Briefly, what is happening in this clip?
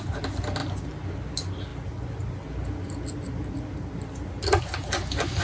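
Small clicks and taps of tools and phone parts being handled on a workbench during a smartphone repair, in scattered clusters, over a steady low hum.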